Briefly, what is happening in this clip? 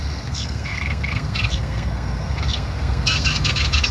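Small birds chirping repeatedly around a backyard water basin, short high chirps throughout with denser bursts a few times. A steady low rumble runs underneath.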